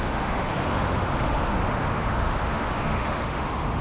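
Steady street traffic ambience: an even wash of road noise.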